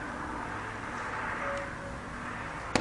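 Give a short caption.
Steady outdoor background noise.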